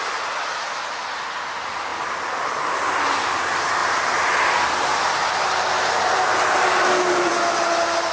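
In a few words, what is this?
jet airliner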